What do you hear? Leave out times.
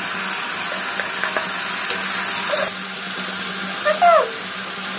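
Steady sizzle of minced meat, onions and tomato frying in oil in a wok.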